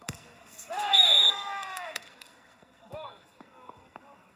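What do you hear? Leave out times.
Football kicks thudding on an artificial five-a-side pitch among players' shouts.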